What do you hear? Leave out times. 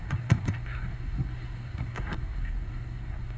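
Scattered clicks of a computer keyboard and mouse, single and in quick pairs.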